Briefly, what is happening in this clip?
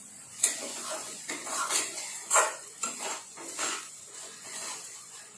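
Spatula stirring chopped vegetables in a kadai.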